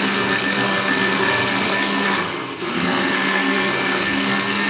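Electric countertop blender running, blending fruit juice, a steady motor whine. About two and a half seconds in it briefly dips and drops in pitch, then picks up again.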